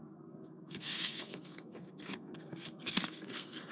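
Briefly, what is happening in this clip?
Paper pages of a book being turned and handled: dry rustling in several short bursts.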